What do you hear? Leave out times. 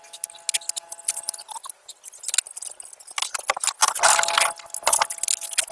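Scissors snipping through truck inner-tube rubber.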